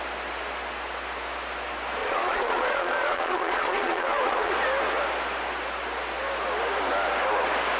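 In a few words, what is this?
CB radio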